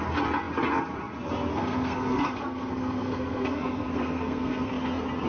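Sakai SV510D road roller's diesel engine running steadily as the roller drives over loose gravel, with a few short crackles.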